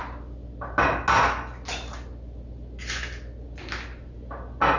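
Eggs being cracked on the rim of a bowl: a few sharp taps and cracks of shell, the loudest a little over a second in and another pair near the end.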